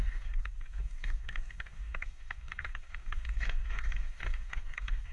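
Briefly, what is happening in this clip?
Mountain bike descending rough woodland singletrack: tyres crunching and rattling over dirt and loose stones, with a heavy, steady rumble of wind buffeting the camera microphone.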